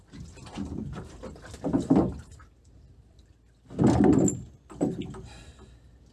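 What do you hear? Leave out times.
Wet splashing and knocking in the bottom of a wooden boat as large wels catfish are pulled out of a hooped fyke net. It comes in several bursts.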